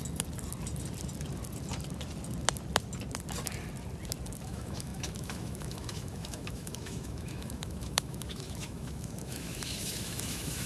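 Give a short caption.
Wood fire burning in a clay hearth, with sharp crackles and clicks scattered over a steady low rumble.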